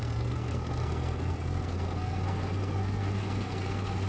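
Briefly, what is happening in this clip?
Tractor diesel engine running under way, heard close up from the driver's seat.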